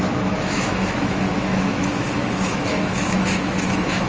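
Scissors cutting satin ribbon tails to even them up: faint scattered snips and ribbon rustling, with a sharper snip near the end.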